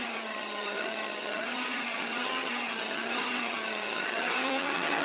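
Electrolux Ergorapido Lithium cordless stick vacuum running on carpet, a steady motor noise with a hum that wavers in pitch as it is pushed along. About four and a half seconds in the hum steps up to a higher, steadier pitch.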